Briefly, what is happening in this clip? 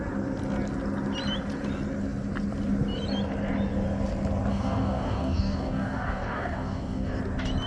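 Steady low hum of a boat engine running, over a low rumbling noise of water and air.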